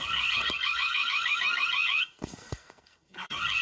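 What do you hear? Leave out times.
Indoor doorbell ringing over and over.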